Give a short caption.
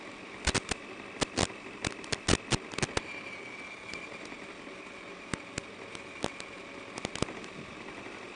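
Axial SCX10 Deadbolt RC crawler driving, its electric motor and geared drivetrain giving a steady high whine, picked up by the truck's onboard microphone.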